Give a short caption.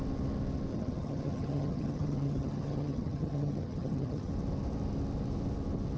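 Motorcycle engine running steadily at cruising speed on the highway, with heavy wind rush on the microphone.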